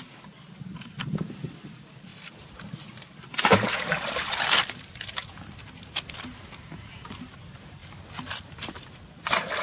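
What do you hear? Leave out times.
Water splashing and sloshing as young macaques play in a shallow stone pool.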